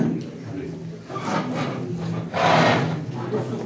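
Several men talking over one another in a small room, with no one addressing the room. About two and a half seconds in there is a short, loud, noisy sound.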